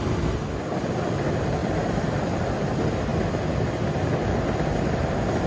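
Canister-gas camping stove burner running steadily under a stainless-steel coffee percolator, giving an even rushing noise.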